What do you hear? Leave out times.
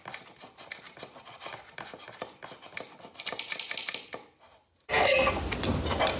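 Table knife sawing through the crust and cheese of a pizza on a plate.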